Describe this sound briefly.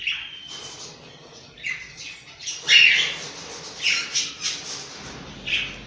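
Cockatiels calling in bursts of short, high-pitched chirps.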